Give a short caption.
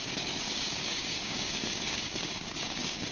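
Ground fountain firework spraying sparks with a loud, steady hiss.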